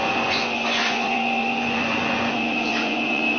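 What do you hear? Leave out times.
Washing machine running: a steady motor hum with a few brief, irregular swishes.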